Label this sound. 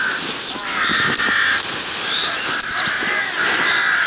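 birds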